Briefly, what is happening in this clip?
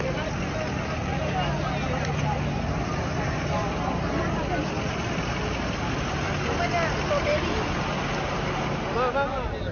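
A vehicle engine running with a steady low hum, under the scattered chatter of several people's voices.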